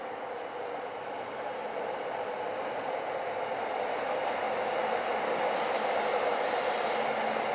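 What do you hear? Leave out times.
Passenger trains running across a railway bridge, one after the other.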